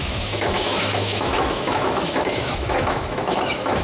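Vegetables in masala gravy sizzling in a steel kadhai over a gas flame. A long-handled steel ladle stirs and scrapes the pan, giving several sharp metal clinks.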